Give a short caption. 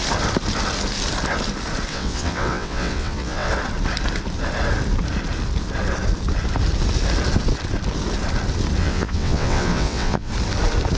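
Mountain bike ridden fast down a dirt woodland trail: steady wind buffeting on the camera microphone over the rumble of the tyres, with frequent short knocks and rattles as the bike hits bumps and roots.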